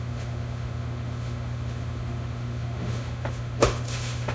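Steady mechanical hum of a running kitchen appliance or fan, with a few light ticks and one sharp clink near the end.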